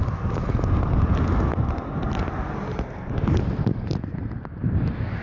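Wind rumbling on the microphone of a moving bicycle, mixed with passing road traffic.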